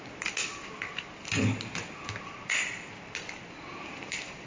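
Irregular sharp clicks and a brief rustle as nylon trimmer line is wound by hand onto a bush cutter's spool, with one louder click a little past the middle.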